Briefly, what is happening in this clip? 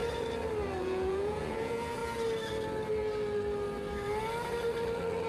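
Motorcycle engine held at high revs as the bike spins a smoky burnout donut, steady apart from two brief dips in pitch.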